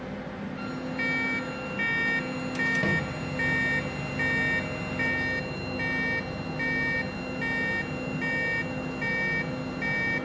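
INFICON Ecotec E3000 leak detector sounding its warning alarm: about a dozen short two-tone beeps, a little under a second apart, over a steady hum from the running unit. The beeping goes with Warning 17, a sign that the diaphragm pump's maintenance interval has elapsed and its membrane is due for replacement. A single sharp knock comes about two and a half seconds in.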